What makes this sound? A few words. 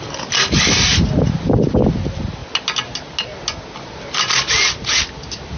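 cordless drill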